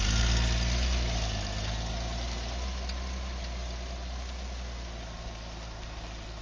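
1995 Honda Gold Wing's flat-six engine rising and falling in pitch as the motorcycle pulls away, then running steadily and slowly fading as it rides off. Near the end the engine sound jumps abruptly louder.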